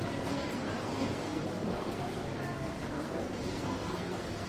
Ostbahnhof - Eingangsbereich / entry area
22.03.2009 17:25 Berlin Ostbahnhof, Eingangsbereich / entry area, sunday afternoon, crowded